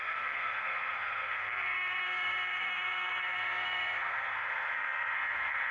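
H0-scale model train running on the layout: a steady hiss of wheels rolling on rail with thin motor whine tones. It gets a little louder about one and a half seconds in, and the whine creeps up in pitch near the end.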